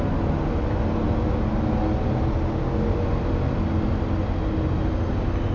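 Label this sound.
motorcycle engine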